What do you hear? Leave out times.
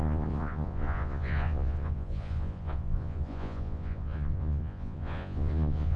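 Wind buffeting the microphone over choppy water slapping and splashing against the hull of a small boat.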